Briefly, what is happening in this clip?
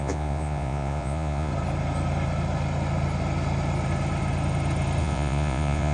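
Diesel engines of two CSX locomotives leading an approaching freight train: a steady low drone that grows slightly louder.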